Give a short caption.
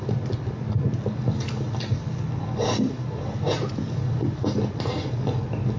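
A person chewing and eating food: irregular short clicks and smacks of the mouth over a steady low hum.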